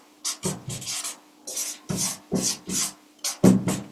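Felt-tip marker writing on flip chart paper: a series of short scratching strokes, about two a second, as letters are drawn one after another.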